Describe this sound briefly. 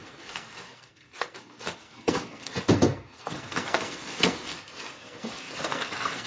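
Plastic wrapping being cut, torn and pulled off a cardboard box, irregular crinkling and rustling with louder tearing bursts.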